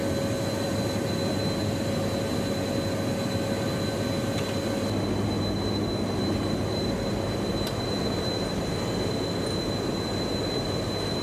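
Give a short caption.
Inside a turboprop military transport aircraft, a loud steady rush of airstream and engine noise at an open door, with a thin high whistle.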